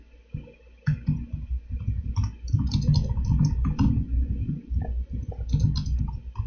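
Computer keyboard being typed on in quick, uneven runs of key clicks with dull thumps, starting about half a second in after a short pause.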